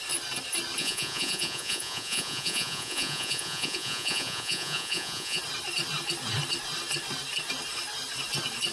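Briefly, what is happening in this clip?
Drill-driven, spring-loaded stone cylinder hone spinning in a compressor cylinder bore lubricated with WD-40.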